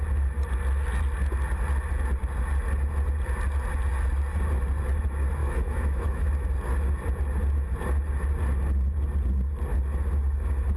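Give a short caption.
Wind buffeting the microphone of a bike-mounted action camera on a road bike riding at speed: a loud, steady low rumble.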